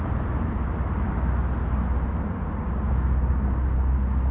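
Wind blowing across the camera microphone: a steady low rumble with a fainter hiss above it, swelling a little near the end.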